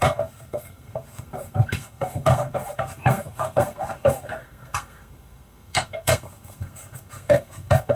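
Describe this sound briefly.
Screws being turned by hand with a screwdriver into the plastic fan casing of a Hoover C1417 vacuum cleaner motor: irregular clicks and short scratchy runs as the screws turn, with pauses between screws.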